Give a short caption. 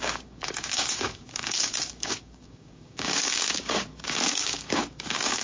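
Glossy, stretchy slime with foam beads being pressed and squished by hand, making wet clicks and pops.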